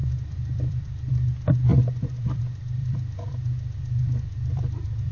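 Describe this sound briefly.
Barn owl moving about in a wooden nest box: scattered light scratches and rustles of her feet and body in the bedding, over a steady low hum that pulses in a regular rhythm.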